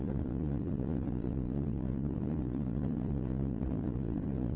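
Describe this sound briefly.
Boeing 757 engines and rushing airflow heard inside the passenger cabin during the climb after takeoff: a loud, steady, low rumble.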